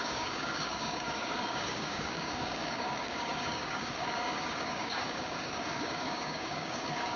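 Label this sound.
boat motor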